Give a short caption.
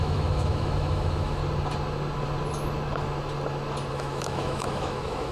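Tram running on its track, heard from inside the front cab: a steady low hum and rumble.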